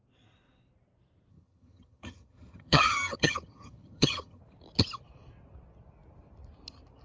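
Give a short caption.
A person coughing close to the microphone.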